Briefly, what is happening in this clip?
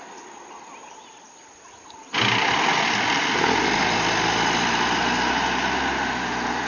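Steady high-pitched insect drone, with a repeated pulsing call in the first part.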